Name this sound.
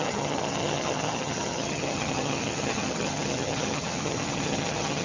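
jet engine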